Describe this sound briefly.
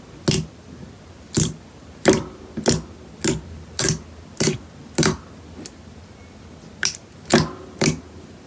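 Hands kneading and squeezing a large mass of glossy slime in a glass bowl, making dense wet clicking and popping.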